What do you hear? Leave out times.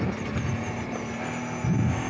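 Kawasaki Brute Force 750 ATV's V-twin engine running on a rough trail, revving up and dropping back several times as the throttle is worked, with a couple of low thumps in between.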